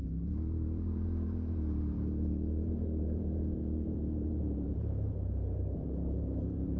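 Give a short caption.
Side-by-side UTV engines running at varying throttle, heard from the driver's seat on a rough dirt trail, the engine note rising and falling.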